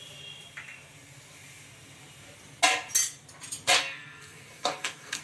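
Metal cookware being handled: a cluster of sharp clinks and knocks about two and a half seconds in, one with a brief metallic ring, then a few lighter taps near the end.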